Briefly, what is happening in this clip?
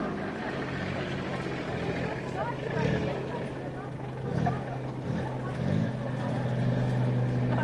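Scattered distant voices over a steady low hum that holds one pitch throughout.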